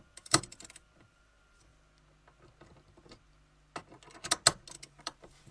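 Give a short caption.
Hand ratchet wrench clicking as screws under a truck's rear seat are backed out.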